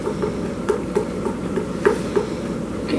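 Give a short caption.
A small plastic ball mold being tapped to settle the filling packed inside it.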